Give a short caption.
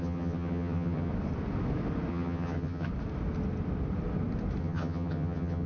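Jet airliner cabin noise on landing: a steady engine hum with a steady tone.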